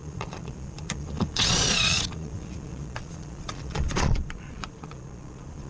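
Cordless screwdriver motor whirring for under a second, its pitch wavering, as it backs out the Phillips screw holding the air filter in place. A loud thump comes a couple of seconds later.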